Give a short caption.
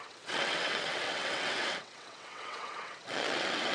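A person breathing heavily close to the microphone.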